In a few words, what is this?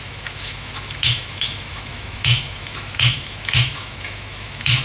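tying thread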